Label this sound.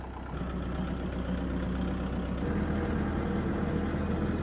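ATV engine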